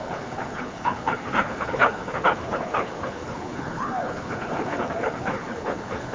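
A dog panting with quick, short breaths, loudest between about a half and three seconds in.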